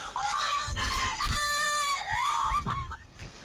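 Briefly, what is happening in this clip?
Two women screaming on a slingshot thrill ride in mid-flight.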